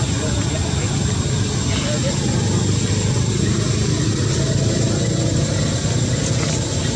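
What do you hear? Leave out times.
Indistinct voices talking over a steady low rumble, with a thin steady high tone running through.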